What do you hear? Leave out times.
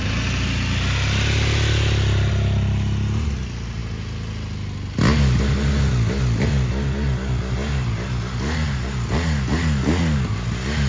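Motorcycle engine revved up and down over and over while the rider slips the clutch to creep through a very slow, tight turn. The clutch, not the throttle, limits the power.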